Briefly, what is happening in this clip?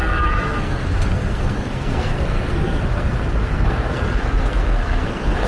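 City street traffic.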